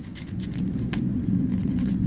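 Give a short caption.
Snap-off box cutter blade scratching and slicing through paper wrapping, with short scratchy clicks and light rustle.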